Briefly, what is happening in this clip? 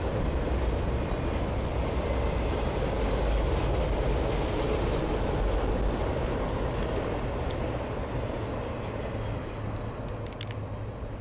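CSX intermodal freight train's well cars loaded with containers and trailers rolling past.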